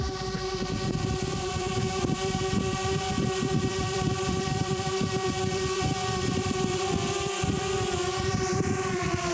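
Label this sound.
drone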